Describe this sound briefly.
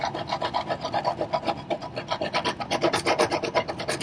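Soldering iron tip scrubbed rapidly back and forth on sandpaper to clean it: a dry rasping in quick strokes.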